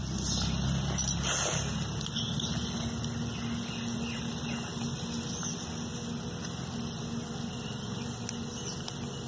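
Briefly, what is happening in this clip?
A steel spoon and small steel containers clinking and scraping a few times while food is served.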